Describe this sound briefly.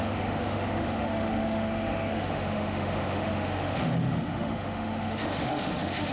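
Bobcat T300 compact track loader's diesel engine running steadily while the machine drives and lowers its bucket, its note stepping up and down several times as engine speed changes.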